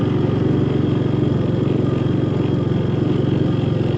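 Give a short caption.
Honda Big Red three-wheeler's single-cylinder four-stroke engine running under load while towing a hay rake. It sounds rough.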